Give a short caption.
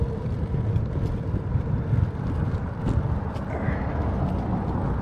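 Riding noise from a bicycle on the move: a steady low rumble of wind on the microphone and tyres on pavement.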